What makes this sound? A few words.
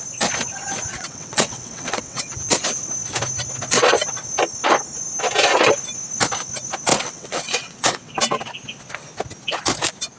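digging tool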